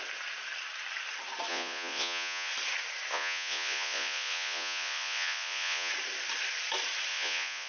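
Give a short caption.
Pork belly pieces sizzling in a metal wok while a metal spatula stirs them.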